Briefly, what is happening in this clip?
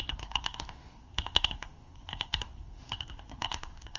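Continuous two-handed typing on a DIY split mechanical keyboard built into plastic box lids: a dense run of key clicks and keystrokes with a few short pauses.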